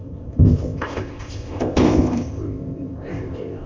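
A cat hanging on a lever door handle pulls it down: the latch releases with a sharp thump about half a second in and the door swings open, followed by a couple of seconds of rattling and knocking.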